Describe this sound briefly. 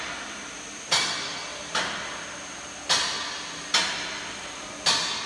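Celette Rhone XL frame-straightening bench lifting.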